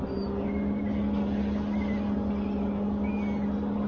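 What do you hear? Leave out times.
Ponsse Elephant forwarder's diesel engine running at a steady speed with a constant hum, while the crane loads logs.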